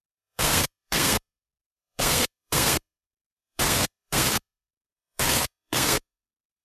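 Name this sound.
static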